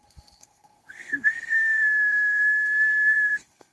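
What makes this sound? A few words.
whistle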